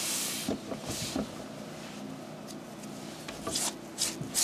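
A sneaker being cleaned by hand. There are two longer rubs at the start, then quick scrubbing strokes from near the end, two or three a second, as a small brush works the rubber midsole and sole.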